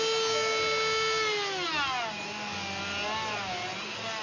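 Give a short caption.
Carving chainsaw cutting into a wooden sculpture, its engine speed rising and falling with the cut.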